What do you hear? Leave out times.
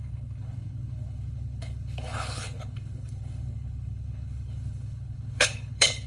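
A steel spoon scooping biryani rice in a non-stick kadai, with a short scraping rustle.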